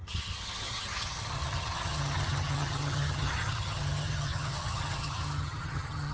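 Aerosol can of whipped cream hissing as cream is sprayed onto a paper plate, over a steady low hum that is loudest in the middle.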